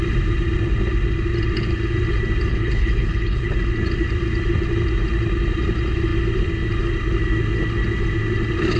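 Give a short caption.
Motorcycle engine running at a steady, unchanging pitch over a heavy low rumble from riding on a rough dirt road.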